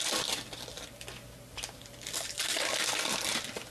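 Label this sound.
foil wrapper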